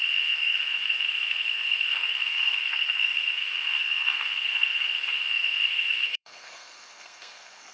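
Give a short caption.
Steady high-pitched drone of a rainforest insect chorus, with faint scratching and rustling as a northern tamandua clambers over a fallen log.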